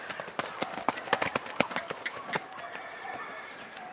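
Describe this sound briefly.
Hoofbeats of a young grey PRE (Andalusian) stallion moving loose on sandy ground.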